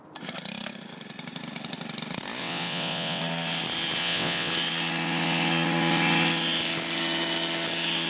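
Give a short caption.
Stihl KM 130 R KombiMotor engine driving an HL-KM articulating hedge trimmer attachment while cutting into blackberry brambles.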